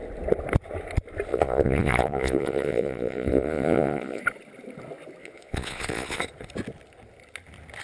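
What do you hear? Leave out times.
Water heard through a GoPro's waterproof housing as it plunges under.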